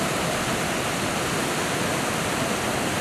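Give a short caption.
Loud, steady rush of whitewater rapids: a continuous even roar of churning river water.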